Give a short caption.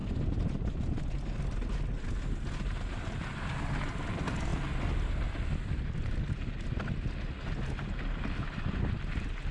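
Wind buffeting the microphone over the rumble of bicycle tyres rolling across the planks of a wooden trail bridge, with a steady run of small clicks and clatters from the deck.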